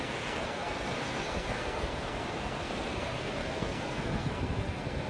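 Steady rush of sea surf washing up a sandy beach, with the voices of a beach crowd mixed in. Wind buffets the microphone in uneven low gusts from about the middle on.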